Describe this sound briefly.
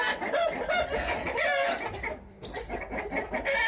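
Chickens clucking again and again in short calls.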